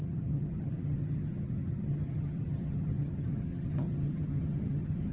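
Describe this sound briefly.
Jet airliner cabin noise shortly after takeoff: a steady low rumble of engines and rushing air, heard through the window seat.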